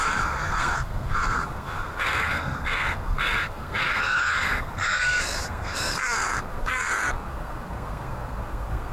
District régional de Nanaimo, BC, Canada - Crows's tavern
When I arrived at the Crows's Tavern ...
Parksville, BC, Canada